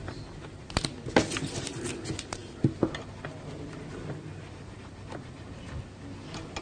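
Pen scratching and tapping on paper during sketching, with a cluster of light clicks and knocks in the first few seconds, then fainter scratching.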